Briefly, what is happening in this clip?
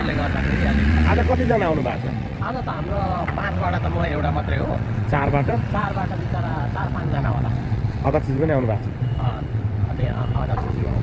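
A man talking over steady street traffic.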